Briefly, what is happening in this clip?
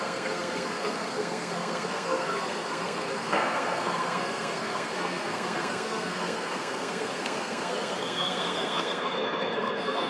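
Steady outdoor background noise with scattered faint clicks.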